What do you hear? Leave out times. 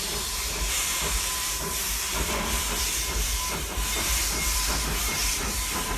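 1925 Baldwin 0-4-0 steam locomotive blowing its steam whistle.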